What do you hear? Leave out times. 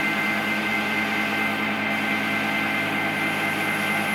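Engine lathe running steadily, its spindle and gearing humming with a steady high whine, during the grooving tool's final pass in a turned groove.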